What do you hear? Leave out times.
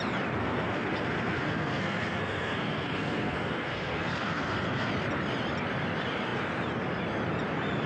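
Common and Arctic terns calling in a colony.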